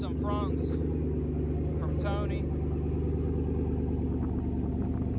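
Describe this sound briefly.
Twin-turbocharged Coyote 5.0 V8 of a 2014 Mustang heard from inside the cabin, running steadily while driving slowly.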